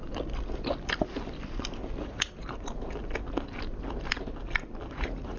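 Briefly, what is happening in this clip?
Eating steamed lobster: biting and chewing the meat, with many sharp crunches and clicks throughout.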